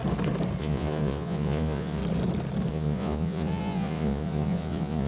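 Hard plastic wheels of a pulled children's wagon rolling over a concrete sidewalk, a steady rumble.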